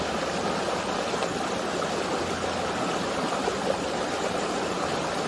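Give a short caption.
Stream water rushing and splashing steadily as it cascades over boulders.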